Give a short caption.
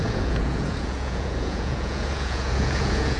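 Ski-Doo Skandic 900 ACE snowmobile running under way, a steady drone of engine and track with wind on the microphone.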